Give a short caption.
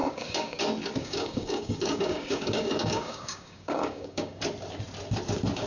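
Torx T15 screwdriver backing the four power-supply mounting screws out of the back of a steel PC case: irregular metallic clicks and scrapes with short pauses between them.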